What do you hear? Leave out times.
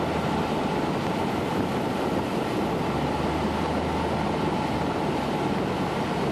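Cessna 172 Skyhawk's piston engine and propeller running steadily in flight, heard from inside the cabin as a loud, constant drone. The low hum shifts slightly in pitch a few times.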